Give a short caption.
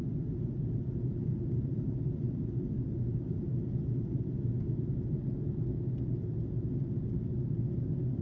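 Steady low rumble of cabin noise inside an Airbus A330-300 airliner.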